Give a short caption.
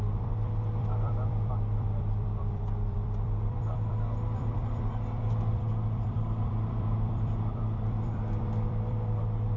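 Cab-interior sound of a Claas Jaguar 870 self-propelled forage harvester at work, its engine and chopping drivetrain running at steady working speed with a deep, even hum.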